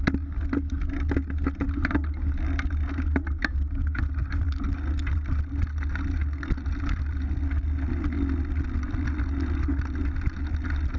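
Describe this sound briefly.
Mountain bike descending a rough forest trail, heard through the rider's action camera: a steady wind rumble on the microphone with constant rattling and knocks from the bike over the rough ground.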